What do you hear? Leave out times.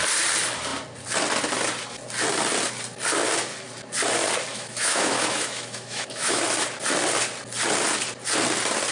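Honeycomb kraft paper wrap crinkling and rustling as it is pulled off a dispenser roll and scrunched by gloved hands.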